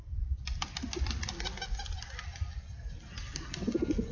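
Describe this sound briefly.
Rock pigeons cooing, with two low warbling coos.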